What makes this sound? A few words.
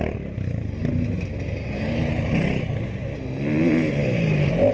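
motorcycle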